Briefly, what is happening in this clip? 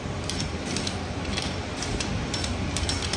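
Light metallic clicks and clinks, about ten of them spread unevenly, as the gears and selector of a Bajaj Platina 100cc motorcycle gearbox are turned and shifted by hand to check the fit. A steady low hum runs underneath.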